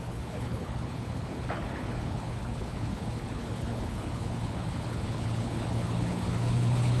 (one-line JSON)
{"title": "Winterfeldtplatz, Berlin, Deutschland - Winterfeldtplatz (Evening)", "date": "2013-09-23 19:00:00", "description": "evening on the winterfeldtplatz in berlin-schöneberg. you can hear the wind in the trees and the bells of the church ringing 7PM.", "latitude": "52.50", "longitude": "13.36", "altitude": "39", "timezone": "Europe/Berlin"}